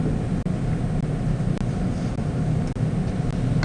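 Steady low rumbling hum of room background noise, with a couple of faint clicks near the end.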